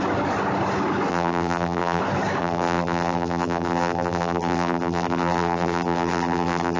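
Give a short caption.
Sawmill machinery running.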